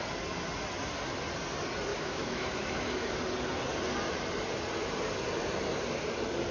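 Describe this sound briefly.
Handheld hair dryer running steadily, a rush of blown air with a faint motor hum.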